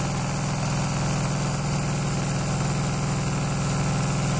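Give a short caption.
Inexpensive 24 V DC submersible well pump running under load with a steady hum.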